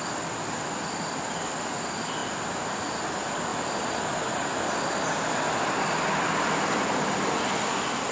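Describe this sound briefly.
Outdoor ambience.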